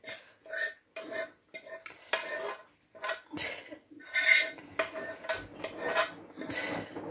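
A frying pan with a utensil scraping and clinking against it and against a china plate as scrambled mushroom and egg is moved out onto the plate. A run of short scrapes and clinks with a faint ringing tone.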